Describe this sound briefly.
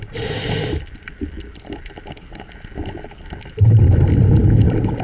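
Scuba diver breathing through a regulator underwater.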